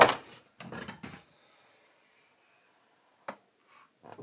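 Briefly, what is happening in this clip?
Irregular wooden knocks and clatters, with a few short scrapes, as wooden boards are handled and set down. The knocks are spread unevenly.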